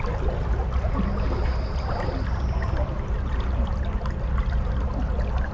Utena, Lithuania, flooded river
after heavy rains during the last days our rivers are full of waters just like in springtime. 4 channels recording capturing the soundscape of the flooded river. 2 omnis and 2 hydrophones
16 July 2017